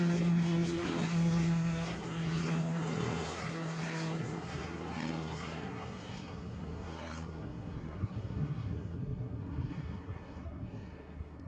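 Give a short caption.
Piper PA-44-180 Seminole's twin Lycoming four-cylinder engines and propellers at climb power as the plane passes overhead after takeoff.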